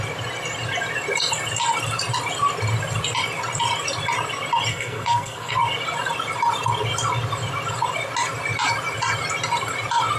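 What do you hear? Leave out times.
Beaten eggs frying in hot oil in a nonstick wok.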